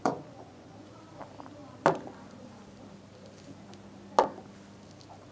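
Three sharp taps of a stylus on an interactive whiteboard screen, about two seconds apart, each dying away quickly.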